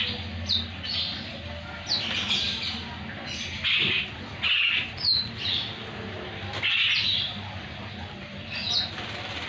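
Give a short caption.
Caged black-naped orioles calling.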